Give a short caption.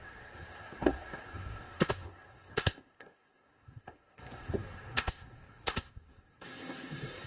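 Pneumatic brad nailer firing nails into the corners of a wooden strip frame: sharp single shots, one at a time, in small groups, about fifteen in all.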